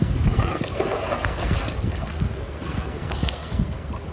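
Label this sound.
wind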